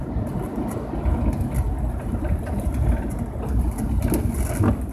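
Steady low rumble of a car's engine and tyres on a wet road, heard from inside the cabin, with a windshield wiper sweeping across near the end.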